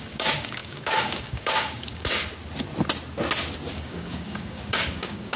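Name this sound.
bark chopping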